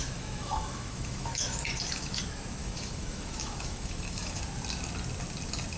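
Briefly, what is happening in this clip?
Beer poured slowly from a glass bottle into a stemmed goblet glass: a faint trickle and drip of liquid.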